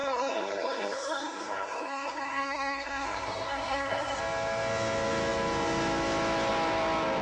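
Train horn sounding one long, steady blast of nearly eight seconds that cuts off near the end, with the rumble of the train growing underneath.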